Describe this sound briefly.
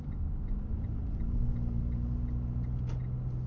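Car driving, heard from inside the cabin: steady engine and road rumble.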